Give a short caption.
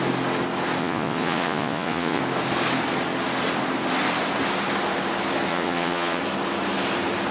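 Small motorboat's engine running steadily underway.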